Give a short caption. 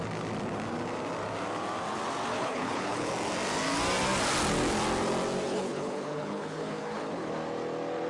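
Two drag-race vehicles, a pickup and a car, launching and accelerating hard down the strip.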